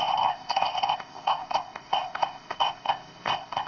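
Pendulum clock movement of a vintage kitchen wall clock ticking steadily, an even tick-tock about three ticks a second. The escapement is running close to being in beat, with its escape wheel fault sorted.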